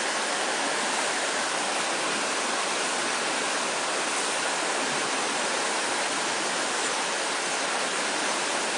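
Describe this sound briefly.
Water rushing over the rocks of a shallow jungle stream: a steady, even rush.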